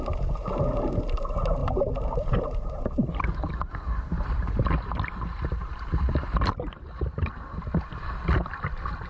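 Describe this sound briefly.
Seawater sloshing and bubbling around a camera held at the sea surface, turning into a steady muffled rush while the camera is under water.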